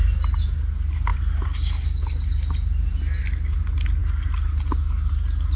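Woodland birds singing, with a rapid trill of repeated high notes about one and a half seconds in and again near the end, over a steady low rumble. Faint clicks of a spoon in a mug as porridge is eaten.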